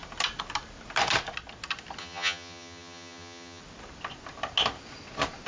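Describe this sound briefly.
Irregular clicks and clacks from hands handling the BBC Master 128's keyboard and its ribbon-cable connectors as the keyboard is reconnected.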